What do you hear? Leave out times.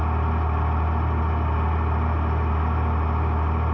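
White 8900 combine running steadily in the wheat.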